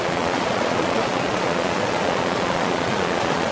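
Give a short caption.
Mountain stream rushing over rocks and through rapids.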